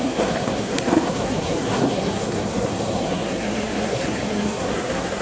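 Steady low rumble and hiss of background noise with a few faint clicks, no voices.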